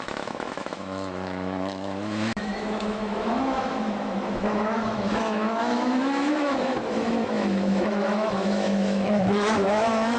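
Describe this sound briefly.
Rally cars on a tarmac stage, among them a BMW M3 E30 with its four-cylinder engine, one after another, revving hard up and dropping back again and again as they brake, change gear and accelerate through the corners.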